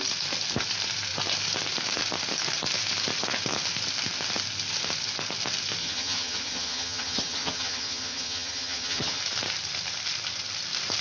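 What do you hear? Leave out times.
Sliced onions frying in a little oil in a kadhai.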